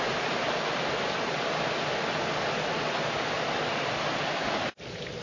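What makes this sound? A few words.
running water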